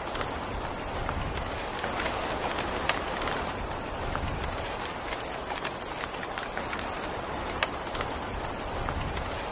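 Steady rain falling: an even hiss of rain with many separate drops striking sharply close by.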